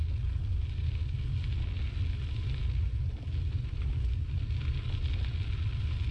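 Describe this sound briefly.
Steady wind rumble and buffeting on the microphone of a camera carried on a moving bicycle, with a hiss above it, as the bike rolls along a tarmac path.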